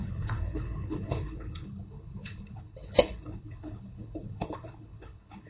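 Close-miked eating noises: chewing and mouth sounds of noodles and fried rice, with scattered light clicks of metal forks on steel plates and one sharp clink just under three seconds in.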